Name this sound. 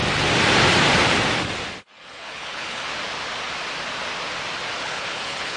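dam discharge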